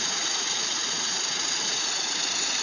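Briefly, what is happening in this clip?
Wind rushing over the microphone and skis hissing on packed snow during a fast downhill ski run, past a snowmaking gun spraying beside the trail.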